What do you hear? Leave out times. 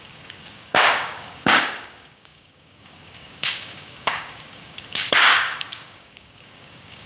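Burning bamboo culms bursting with sharp, loud bangs, about fifteen at irregular intervals and some in quick pairs, over the faint hiss of the fire. The bangs come as air and moisture sealed inside the hollow sections of the bamboo heat up until the culm splits.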